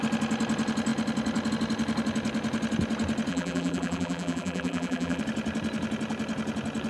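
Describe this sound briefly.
Small Suzuki outboard motor on an inflatable dinghy running steadily as the dinghy pulls away, slowly getting fainter.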